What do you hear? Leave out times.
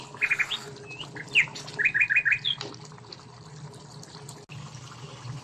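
A bird singing a short phrase of sharp chirps ending in a quick trill.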